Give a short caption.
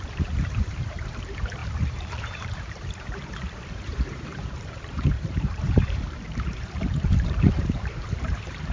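Wind buffeting the microphone outdoors.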